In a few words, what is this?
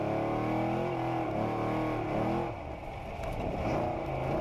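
race truck engine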